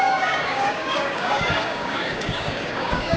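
Fight crowd shouting and calling out over one another, with a few short dull thumps in the second half, as of strikes or bodies landing on the cage mat.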